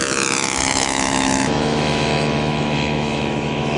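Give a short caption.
Engine and propeller of a radio-controlled scale Piper Cub running at full throttle on the takeoff roll.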